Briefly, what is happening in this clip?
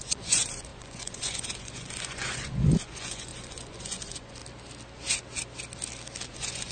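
Small magnet balls clicking together.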